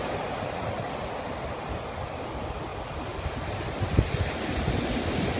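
Surf breaking steadily on a sandy beach, with wind buffeting the microphone in a short gust about four seconds in.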